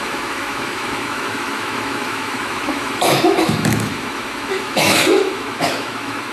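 A woman coughing off-camera: a sharp cough about two and a half seconds in, then another about four and a half seconds in, followed by a smaller one. Under them runs the steady hum of a ventilation fan.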